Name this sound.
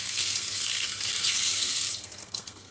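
water tap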